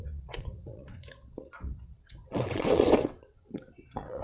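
Slurping soup from a small steel bowl held to the lips: two loud slurps, the second starting near the end, after soft mouth clicks.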